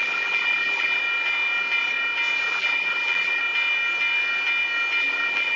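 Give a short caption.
Long intermodal freight train rolling past at speed, its wheels clicking over the rails.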